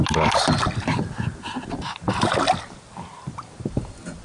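Handling sounds of a landing net worked in the water at the side of an inflatable boat: a few sharp knocks in the first second, a short rustle about two and a half seconds in, and one more knock near the end.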